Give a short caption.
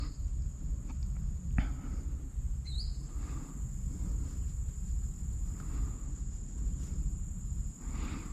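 Outdoor ambience: a low rumble of wind on the microphone and a steady high thin whine, with a few short bird chirps and a couple of soft rustles and a sharp click.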